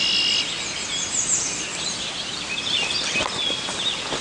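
Wild birds chirping and trilling, with a single sharp click about three seconds in and a softer tick near the end.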